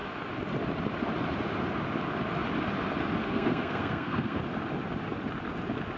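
Rockfall down a snowy mountain slope: a steady, crackly rumble of tumbling rock and ice that swells about half a second in, mixed with wind buffeting the microphone.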